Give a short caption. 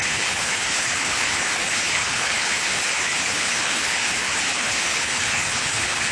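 Steady rain falling on banana leaves, an even patter that holds at one level throughout.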